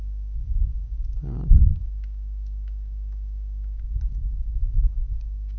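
Computer keyboard typing: scattered light key clicks and dull low thuds of keystrokes, in two spells. About one and a half seconds in there is a short, louder vocal sound.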